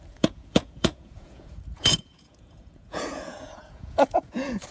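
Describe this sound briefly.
Mosin-Nagant bayonet stabbed into an upturned glazed ceramic pot: a few light clicks.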